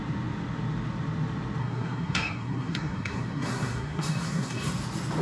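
Metal spoon clinking and scraping against a ceramic plate in a handful of short sharp taps, one with a brief ring, over a steady low background hum.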